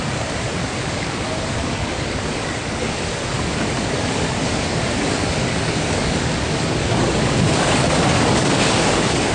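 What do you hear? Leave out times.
Ocean surf rushing through a rocky channel: a steady wash of churning, foaming water.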